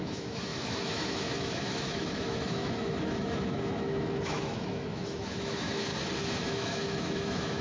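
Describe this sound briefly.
Bright bar machine with a multi-roll straightener running.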